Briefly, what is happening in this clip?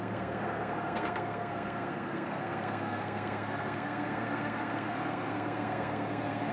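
Tractor diesel engine running steadily, powering a hydraulic auger hole digger.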